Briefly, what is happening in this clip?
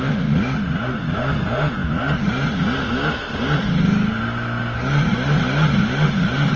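Jet ski engine running at speed, its pitch rising and falling with the throttle as the craft turns, with water spray rushing past.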